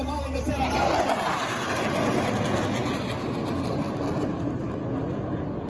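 Two jet aircraft flying low overhead: a loud jet roar swells about a second in, then slowly fades as they pass.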